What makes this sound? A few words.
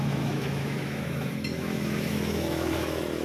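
vehicle engine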